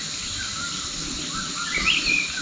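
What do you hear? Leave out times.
Outdoor countryside ambience.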